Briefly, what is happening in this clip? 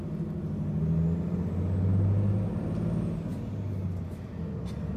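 Isuzu Erga city bus's diesel engine and drivetrain heard from inside the passenger cabin.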